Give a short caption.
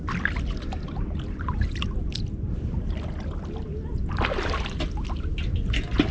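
Shallow river water sloshing and splashing as a person wades and pushes bamboo sticks into the riverbed, with several short splashes over a steady low rumble.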